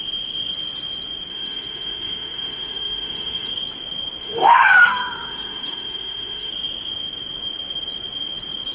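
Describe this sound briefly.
Red fox calling.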